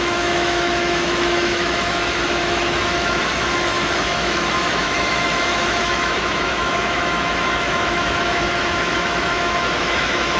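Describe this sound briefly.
Red DB double-deck electric regional train pulling in along the platform.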